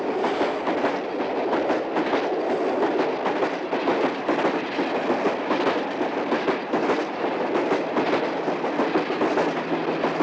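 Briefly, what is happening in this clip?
Loud, continuous mechanical clatter, steady throughout.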